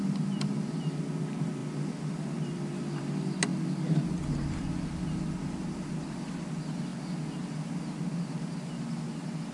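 Bow-mounted electric trolling motor on a bass boat humming steadily, holding the boat along the docks. A sharp click sounds faintly under half a second in and more loudly about three and a half seconds in.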